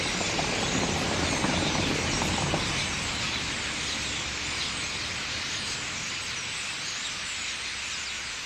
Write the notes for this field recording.
Thousands of starlings gathering in the trees at night. Un bon millier d'étourneaux se rassemblent dans les arbres. Tech Note : Sony PCM-M10 internal microphones.